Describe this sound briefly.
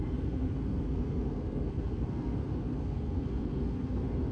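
Steady low rumble of cabin noise inside an Airbus A321 airliner, holding an even level throughout.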